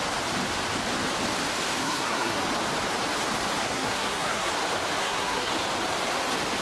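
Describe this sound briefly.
Heavy storm surf breaking and churning: a steady, unbroken rush of water noise.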